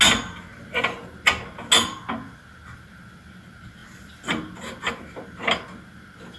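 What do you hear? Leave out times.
Scraping, rubbing and light clicks of a woodstove baffle being worked by hand into place at the top of the firebox, the last piece not yet seating in its detent.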